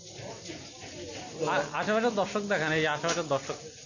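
A man's voice talking for about two seconds in the middle, over a steady high hiss.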